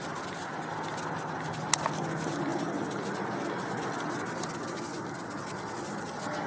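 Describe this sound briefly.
Crows cawing.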